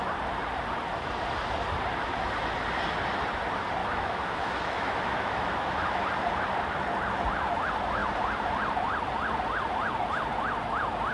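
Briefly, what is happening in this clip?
Steady city road traffic.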